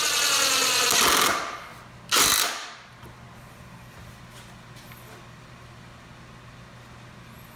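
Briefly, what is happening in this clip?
Cordless drill boring into a pine block.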